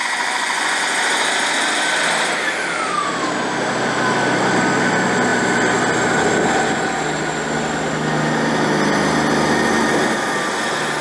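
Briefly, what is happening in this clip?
GWR Class 158 diesel multiple unit moving past at the platform, its underfloor diesel engines running with a steady drone.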